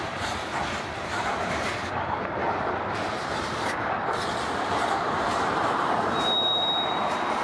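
Freight train of covered hopper cars rolling past on the rails: a steady rush of wheel and car noise, with a brief high steady squeal about six and a half seconds in.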